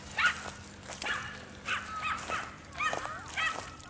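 A dog barking repeatedly, about seven short, high barks spaced roughly half a second to a second apart.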